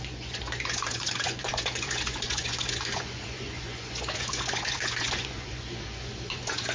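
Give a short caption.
Bottle of tennis-string stencil ink being shaken and handled: liquid sloshing inside, with irregular small clicks and taps.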